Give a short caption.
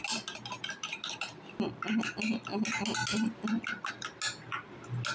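A metal spoon beating eggs in a small stainless-steel bowl, clicking quickly and unevenly against the bowl's sides and bottom.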